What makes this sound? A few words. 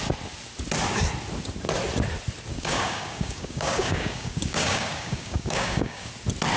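bar on heavy bag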